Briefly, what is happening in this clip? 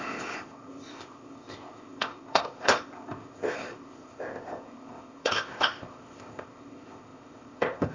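Large spanners clinking and scraping against a differential casing on a workbench as wrenches are fitted to the pinion nut.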